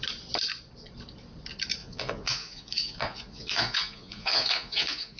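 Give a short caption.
Irregular clicking and rattling of hard plastic: Beyblade launcher and launcher grip parts being handled and fitted together, a quick uneven series of sharp clicks.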